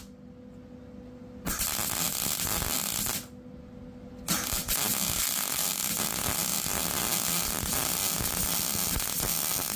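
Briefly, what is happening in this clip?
Wire-feed welder arc crackling as a steel plate is welded onto a mower deck, in five runs.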